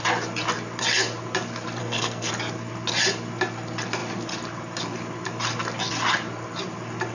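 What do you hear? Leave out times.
A steel spoon stirring and scraping grated pumpkin as it fries in ghee and sugar in a non-stick kadhai, with irregular light clicks of the spoon against the pan.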